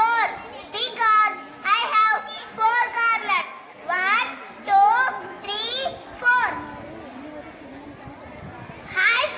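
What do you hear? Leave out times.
Children's voices speaking through a microphone and loudspeaker.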